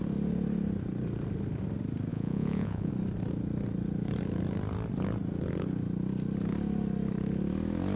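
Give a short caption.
Mikilon MZK 250 four-stroke enduro motorcycle riding off-road, its engine running steadily and rising and falling in pitch with the throttle, with frequent clattering knocks over rough ground.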